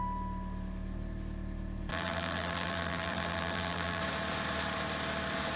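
A Saturn 1.9-litre twin-cam four-cylinder engine running at idle. For the first two seconds it is a low hum heard from inside the cabin, with a steady high tone that stops just after the start. Then it is heard close up under the open hood, with a steady grinding noise that is a sign of something wrong.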